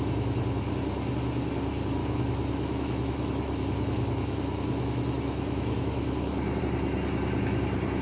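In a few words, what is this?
washing machine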